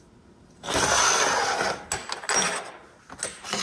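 Metal parts of an underfolder stock and buffer tube being handled and fitted together on a stainless steel table: a scraping rub about a second in, then a few sharp metallic clicks and knocks.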